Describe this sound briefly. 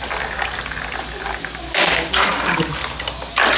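Water sloshing and splashing as a hand rubs açaí berries in a plastic basin of water, working the pulp off the pits, with three louder splashes spread through it.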